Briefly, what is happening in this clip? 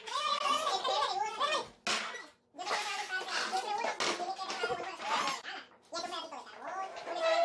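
Several people's voices talking over one another.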